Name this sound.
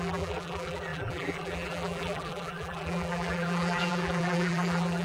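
crane engine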